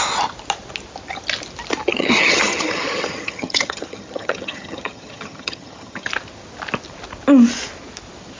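A person eating fruit jelly straight from the pot without a spoon: wet chewing and mouth noises with scattered small clicks, and a longer noisy stretch about one and a half seconds in. A short grunt comes near the end.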